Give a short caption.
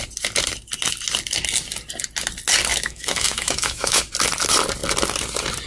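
Foil wrapper of a 2019 Panini Legacy football card pack being torn open and crinkled in the hands.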